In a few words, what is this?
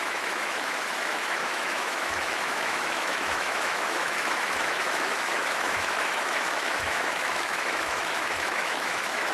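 applause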